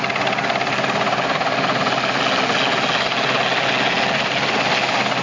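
Westland Sea King twin-turbine helicopter hovering close overhead, a steady rotor and engine noise with no let-up.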